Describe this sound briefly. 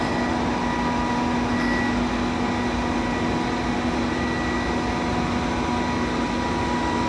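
Robot vacuum cleaner running: a steady motor whir with a constant hum, unchanging throughout.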